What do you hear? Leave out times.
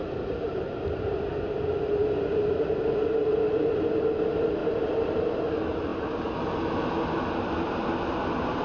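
Rubber-tyred Santiago Metro NS-2004 train running through a tunnel, heard from the driver's cab.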